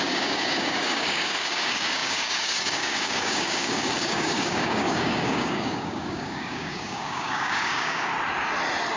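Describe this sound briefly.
Wren 54 model jet turbine on an RC Space Shuttle whining steadily.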